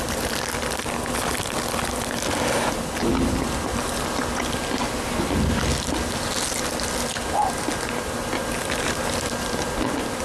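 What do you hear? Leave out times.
Close-up eating of fried chicken: crunchy bites and chewing, with the crinkle of disposable plastic gloves as the pieces are torn apart, over a faint steady hum.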